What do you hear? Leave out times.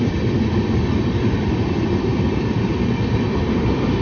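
Passenger train of LHB coaches running through a station at speed.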